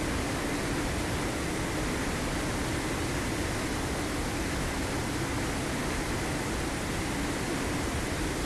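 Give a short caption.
Onboard sound of an FPV model aircraft's electric motor and propeller running steadily at cruise: a constant drone mixed with loud wind rush.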